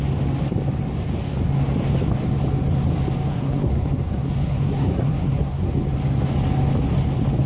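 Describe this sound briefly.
Motorboat under way, its engine running with a steady hum over the rush of water along the hull, and wind on the microphone.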